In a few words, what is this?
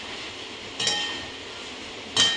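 cooking utensils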